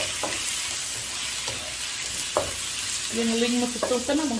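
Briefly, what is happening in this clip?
Food sizzling in hot oil in a pan.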